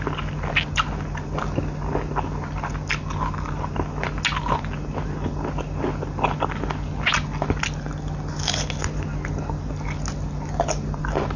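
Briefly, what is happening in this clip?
Close-miked biting and chewing of firm, sour green mango, with sharp crisp crunches scattered throughout over a steady low hum.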